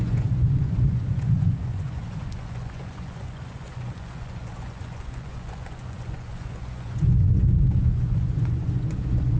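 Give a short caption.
Thunderstorm: steady rainfall hiss with deep rolls of thunder.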